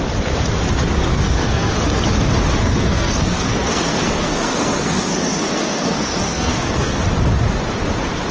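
Wind buffeting the microphone over waves washing against jetty rocks, a steady gusty rumble that eases briefly midway.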